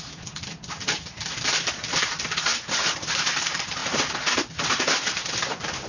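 Cardboard and paper gift packaging rustling and crackling as a box is opened and its insert pulled out, a dense run of irregular crinkles and scrapes.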